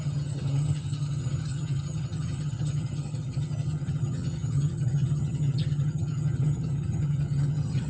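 An engine running with a steady low drone that grows louder about three and a half to four and a half seconds in, with a few faint clicks over it.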